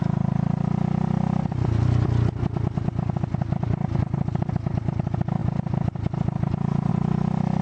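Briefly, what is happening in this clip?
Motorcycle engine running as it is ridden along, its note rising and falling a few times with the throttle.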